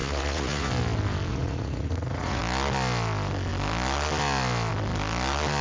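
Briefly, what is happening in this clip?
Honda MSX 125 Grom's single-cylinder four-stroke engine revved over and over through a GPR aftermarket slip-on silencer.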